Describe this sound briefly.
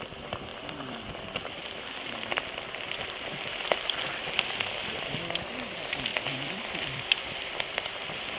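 Onion pakodi deep-frying in hot oil: a dense sizzle full of crackles and pops.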